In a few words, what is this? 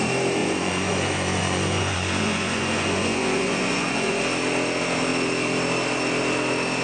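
power tool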